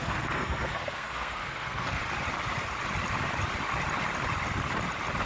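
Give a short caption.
New Holland T3 75b tractor's diesel engine running steadily as it drives along the road hauling a trailer loaded with logs, with wind on the microphone.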